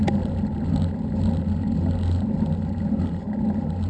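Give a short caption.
Wind buffeting a bicycle-borne action camera's microphone as it rolls downhill at speed: a steady, loud, unpitched rumble, with an occasional faint click.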